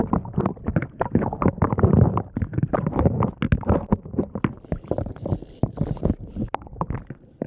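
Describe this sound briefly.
Water sloshing and splashing around a camera at the water's surface, a fast irregular run of knocks and gurgles as a hand works in the shallow water.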